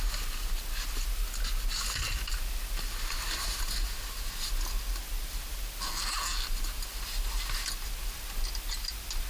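Low, steady rumble inside a moving car's cabin, with two brief rustles about two seconds in and again about six seconds in, and a few light ticks near the end.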